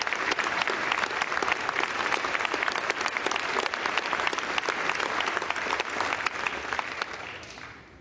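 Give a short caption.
A large crowd applauding steadily.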